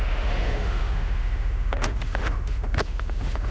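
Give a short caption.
Chevrolet truck driving, heard from inside the cab.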